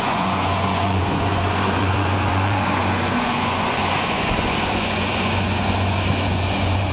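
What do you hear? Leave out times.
Diesel train's engine running with a steady, loud low hum.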